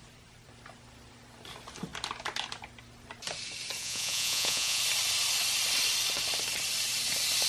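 Granulated sugar poured from a plastic bag into a wooden bowl: a steady hiss of about five seconds that stops abruptly near the end. It is preceded by a few light crinkles and taps.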